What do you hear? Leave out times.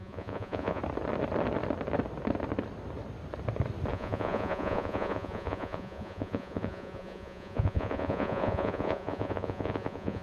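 Aerial fireworks bursting and crackling in quick succession, the volleys swelling and easing in waves, with a few sharper single bangs standing out.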